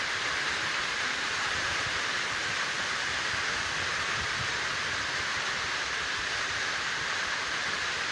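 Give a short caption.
Steady rain falling on rooftops and garden plants, an even, unbroken hiss.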